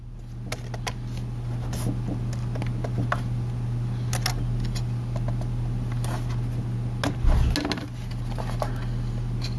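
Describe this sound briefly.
Light clicks and scrapes of a laptop hard drive and its cables being handled and slid into place inside an open Mac Mini case, over a steady low hum.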